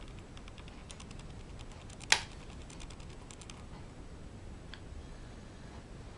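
Makeup brush sweeping powder highlighter over the cheekbone: faint, scratchy clicking from the bristles, with one sharper click a little over two seconds in.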